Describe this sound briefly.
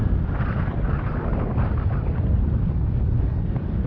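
Wind rushing over the microphone of a camera on a moving bicycle: a steady low rumble with a fluctuating hiss on top.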